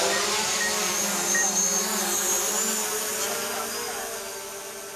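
DJI Mavic Pro quadcopter on its standard propellers lifting off and climbing: a steady whine of its motors and propellers with a strong low hum, growing fainter as the drone rises away.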